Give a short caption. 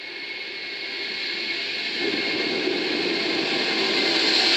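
Boeing 747-400's four jet engines running loudly as the airliner rolls along the runway, a rushing roar with a steady high whine.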